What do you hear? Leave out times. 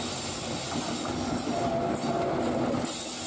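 A locomotive-hauled train of 12-series coaches rolling past, its wheels clicking over the rail joints, the noise growing louder.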